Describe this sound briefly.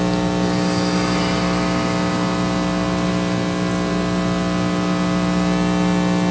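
Steady electrical mains hum with a buzzy edge, unchanging throughout.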